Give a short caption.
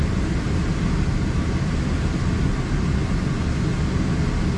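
Steady low rumble inside the cabin of a Boeing 777-300ER as it taxis, its GE90 engines running near idle.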